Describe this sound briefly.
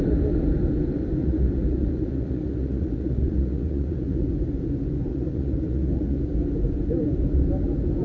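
Rough sea surf breaking and churning against rocks.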